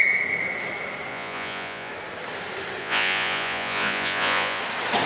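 Referee's whistle, one steady blast of about a second near the start. Then, from about halfway, the clatter of a faceoff: hockey sticks clacking and skates scraping on the ice, with a few sharp knocks.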